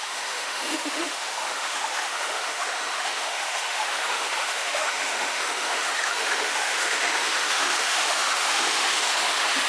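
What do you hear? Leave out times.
Rushing water of a small, fast-flowing stream.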